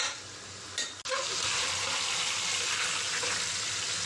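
Marinated chicken leg pieces sizzling as they fry in oil in an aluminium pressure-cooker pot. A perforated metal skimmer knocks against the pot three times in the first second and a half, and after that the sizzle runs steady and louder.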